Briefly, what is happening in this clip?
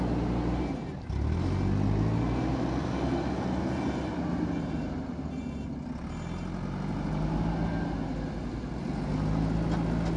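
JCB 3DX Super backhoe loader's diesel engine working under load as its front bucket pushes earth.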